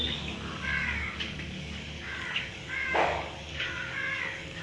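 Short animal calls repeat roughly once a second, over the faint sizzle of oil still bubbling around breaded bread patties in a frying pan.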